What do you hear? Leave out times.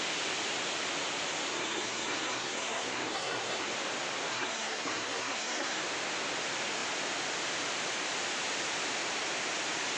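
Loud, steady rush of a mountain waterfall and the stream below it cascading over rocks.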